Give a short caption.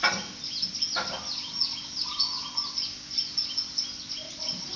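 Birds chirping rapidly and continuously.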